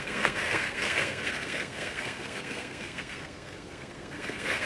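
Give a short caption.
Crumpled paper towel rustling and crinkling as a bottle is wiped clean, in uneven bursts.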